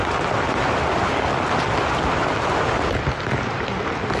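Steady rain falling, a constant hiss with many small drop ticks; it gets a little quieter about three seconds in.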